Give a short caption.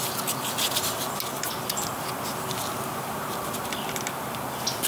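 A ratchet wrench clicks several times in quick succession on the 8 mm nuts of the glow-plug bus bars.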